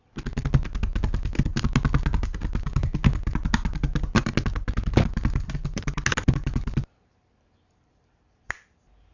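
Kemove K68 mechanical keyboard with its keycaps off, the bare red switches clacking in a fast, dense run of clicks that starts and stops abruptly. A single sharp click follows near the end.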